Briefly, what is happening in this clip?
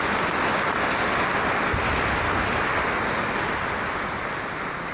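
Audience clapping in a large hall.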